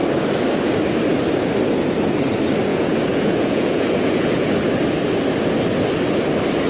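Ocean surf breaking and washing up the beach in a steady rush of noise.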